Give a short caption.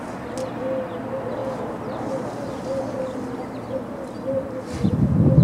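Outdoor ambience.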